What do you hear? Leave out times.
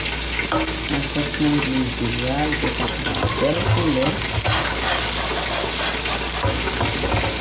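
Eggs with onion and peppers sizzling steadily in an electric skillet. A slotted spatula scrapes and taps the pan as the eggs are stirred and turned, giving many small clicks over the frying.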